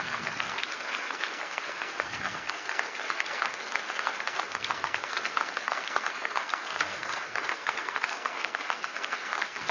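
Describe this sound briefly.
A large audience applauding steadily for nearly half a minute.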